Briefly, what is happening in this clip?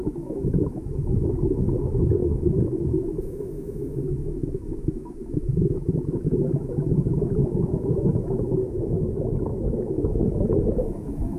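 Underwater sound picked up through a camera's waterproof housing: a continuous muffled rumbling and gurgling of water, with no clear tone.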